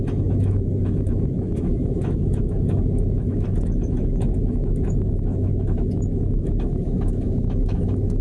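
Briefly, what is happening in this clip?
Cabin noise of a Garuda Indonesia airliner rolling on the ground: the engines' steady low hum and rumble, with many irregular clicks and knocks from the wheels and cabin fittings as it rolls over the pavement.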